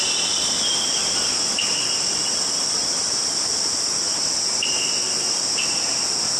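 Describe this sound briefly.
Steady high-pitched insect chorus, cricket-like.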